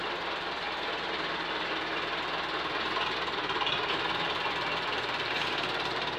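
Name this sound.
tractor engine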